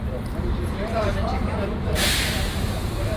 Ljubljana main station - cafe ambience
coffee break a Ljubljana main station
(Sony PCM D50, OKMII)
Ljubljana, Slovenia